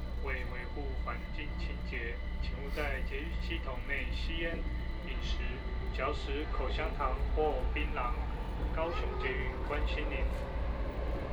from Kaohsiung Main Station to Formosa Boulevard station
13 May 2014, 19:28